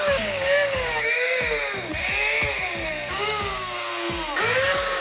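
Milwaukee cordless drill/driver driving Torx screws into a plastic back panel: the motor whine rises and falls in pitch over a series of short runs, about one a second.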